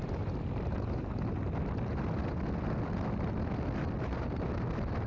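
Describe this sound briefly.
Wind rushing and buffeting over the microphone of a camera on a moving maxi-scooter, a steady loud noise heaviest in the low end, while riding at about 40 to 60 km/h.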